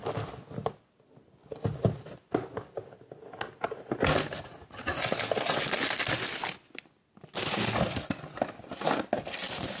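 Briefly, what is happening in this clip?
A small cardboard toy box being handled and opened, with irregular rustling, scraping and tearing of the cardboard.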